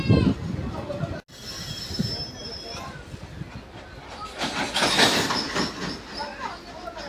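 Running noise of a DEMU passenger train heard from its open door at speed: a steady rumble and wheel clatter, with a thin high wheel squeal a couple of times and a louder swell of rail noise about four and a half seconds in.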